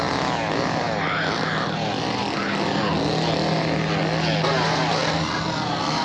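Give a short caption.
An engine running, its pitch stepping up and down as it revs and settles.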